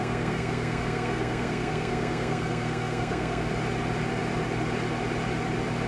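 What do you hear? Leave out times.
Electric fireplace's flame-effect unit running with a faint, steady low hum and a soft hiss.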